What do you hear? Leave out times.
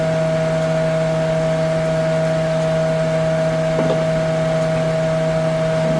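Steady hum of a running Dell Dimension XPS T550 desktop tower, its fans and power supply turning.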